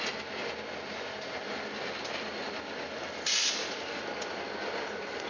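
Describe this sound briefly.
Freight train led by diesel locomotives crossing a steel girder bridge: a steady rumble of engines and wheels.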